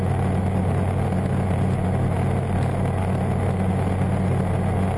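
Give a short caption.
Airbike ultralight aircraft's engine and propeller droning steadily at cruise power in flight, a constant low hum with rushing air over it and no change in pitch.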